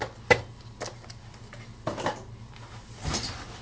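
A handful of separate clicks and knocks, with a heavier thud a little over three seconds in, over a steady low hum.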